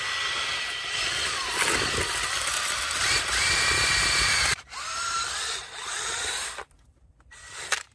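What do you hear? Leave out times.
Cordless drill driving a paddle mixer through a bucket of mortar, its motor whining and changing speed as it stirs.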